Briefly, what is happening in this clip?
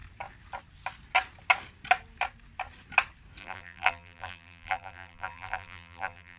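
Water buffalo grazing, tearing off mouthfuls of grass.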